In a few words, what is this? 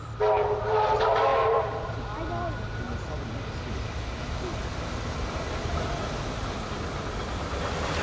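steam locomotive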